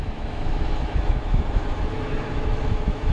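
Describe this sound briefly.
Motorcycle riding on the road, heard from the bike: a steady engine drone under heavy wind rumble on the microphone.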